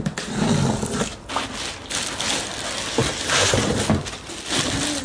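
Packaging rustling and crinkling, with irregular knocks, as a small kitchen appliance is unboxed and handled.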